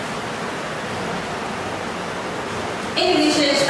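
Steady hiss of background noise in a small room, then a woman's voice starts speaking about three seconds in.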